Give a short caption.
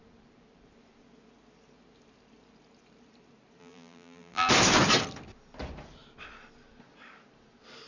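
A wall mirror smashing.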